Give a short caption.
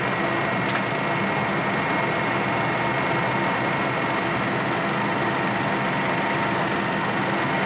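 Military helicopter in flight heard from inside the cockpit: the steady drone of its turboshaft engines and rotor, with several constant whining tones above it.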